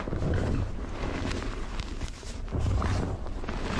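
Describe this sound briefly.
Hands squeezing and crushing crunchy, powdery BSN Plain Jane gym chalk in a bowl: irregular soft crunching and crackling, with a few muffled thumps as the hands press into the pile.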